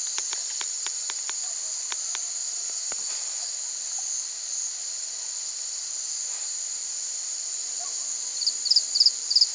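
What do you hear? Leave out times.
Steady high-pitched buzz of insects.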